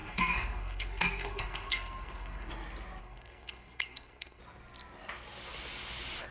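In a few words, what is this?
spoon and bowl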